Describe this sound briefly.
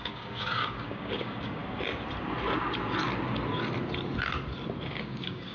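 Close-miked biting and chewing of a dry, crumbly lump of red khadi (baked red clay).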